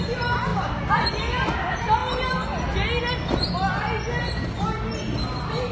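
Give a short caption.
Indistinct voices and shouts echoing through a large indoor hall, overlapping throughout, with occasional dull thumps of bodies landing on trampoline beds.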